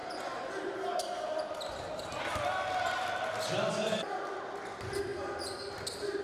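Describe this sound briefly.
Live sound of a basketball game in a gym: the ball bouncing on the hardwood court among the voices of players and spectators, echoing in the large hall.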